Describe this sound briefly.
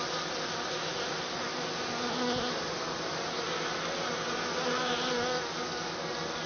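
Honey bees buzzing at the hive entrance, a steady wavering hum.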